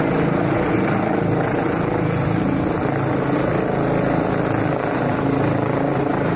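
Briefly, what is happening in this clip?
Eurocopter EC135 air-ambulance helicopter lifting off and climbing away overhead: steady turbine whine and rotor noise.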